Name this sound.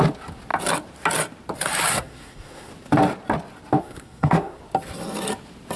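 hand saw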